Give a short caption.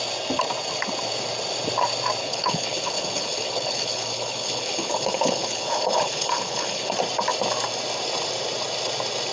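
Underwater ambience picked up by a camera in a sealed underwater housing.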